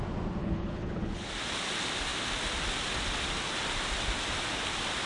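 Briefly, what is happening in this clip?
A vehicle engine rumbling low.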